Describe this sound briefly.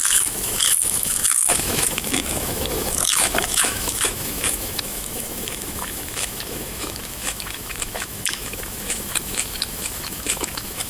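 Close-up eating sounds: crisp fried potato sticks with raw onion and parsley bitten and chewed.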